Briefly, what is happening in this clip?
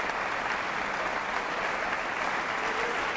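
Concert audience applauding, breaking out suddenly from silence at the close of the piece and continuing steadily.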